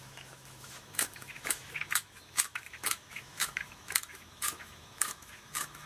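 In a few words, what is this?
pepper mill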